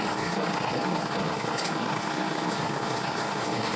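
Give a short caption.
Stick welding with 1/8-inch 7018 rod at about 130–135 amps.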